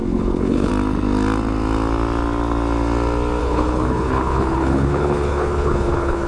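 Yamaha WR450F supermoto's single-cylinder four-stroke engine pulling under way, its note rising over the first second and then holding nearly steady with a slow climb.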